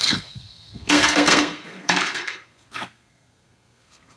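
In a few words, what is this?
welding arc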